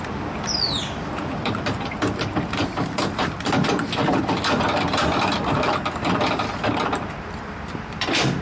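Metal clinks and clanks of a trailer hitch being coupled: the coupler and safety chains rattling against the tongue and the truck's ball mount in a quick irregular run for several seconds, then one louder clank, over a steady low hum.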